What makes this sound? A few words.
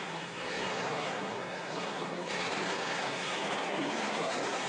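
sea waves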